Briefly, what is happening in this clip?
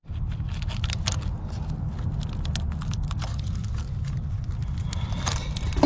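Cordless power driver with a socket extension running in short bursts on the coil-pack bolts of a Toyota RAV4's 2.0 L four-cylinder.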